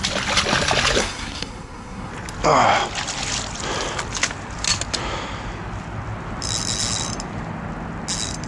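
A hooked fish splashing at the water's surface during the fight, loudest in one short splash about two and a half seconds in, among clicks and knocks from handling the rod and reel. Two short high buzzes come later, over a steady low hum.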